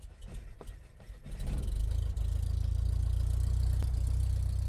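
Large piston aircraft engine starting: irregular coughs and pops, then it catches about one and a half seconds in and runs with a steady, deep note.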